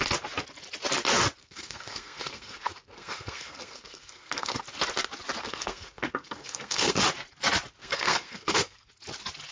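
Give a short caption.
Packing tape being peeled and torn off a bubble-wrapped parcel.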